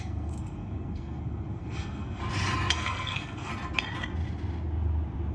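A metal spoon stirring creamy chopped fruit salad in a glass bowl, with two sharp clinks of the spoon against the glass about a second apart midway.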